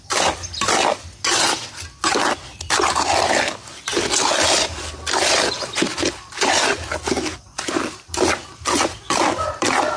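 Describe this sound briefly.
Steel trowel scraping and stirring wet sand-and-cement mortar in a metal basin.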